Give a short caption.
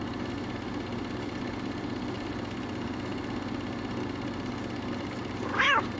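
A steady low background noise.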